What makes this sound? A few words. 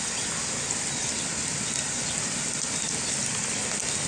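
wood fire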